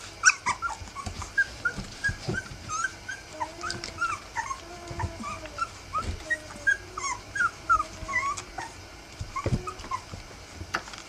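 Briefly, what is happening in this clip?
Three-week-old rough collie puppies squeaking and whimpering: a steady run of short, high squeaks.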